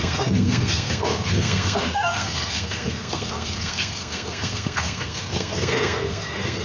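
A wet cat meowing a few times while it is bathed and scrubbed by hand, over the rubbing of its soaked fur.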